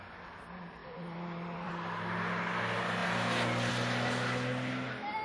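A car driven hard on a race circuit approaching and passing close by, its engine note rising and getting louder with tyre and wind noise, loudest about three and a half seconds in. The engine sound cuts off suddenly just before the end.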